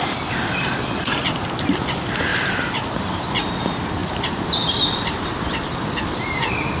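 A fishing rod cast: a brief rush of line leaving the reel at the start, then a single click about a second in. After that, a quiet lakeside background with small birds chirping.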